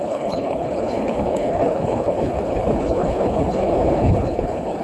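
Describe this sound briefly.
Skateboard wheels rolling on an asphalt path, a steady rolling noise.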